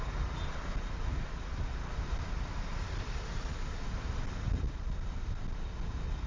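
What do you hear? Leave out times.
Steady road noise from riding on the back of a moving motorcycle taxi: a low rumble of wind and the bike's engine, with passing traffic.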